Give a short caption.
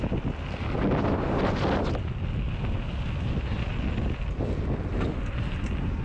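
Wind rushing over a camera microphone on a mountain bike descending at race speed, with steady low rumble and scattered clatter from the rough trail.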